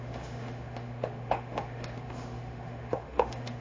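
Scattered light taps and clicks of a red plastic party cup being handled and stirred, about six in all, the loudest about one and a half and three and a half seconds in, over a steady low hum.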